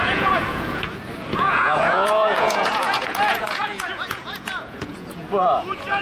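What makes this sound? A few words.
shouting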